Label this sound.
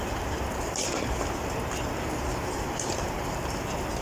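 ambience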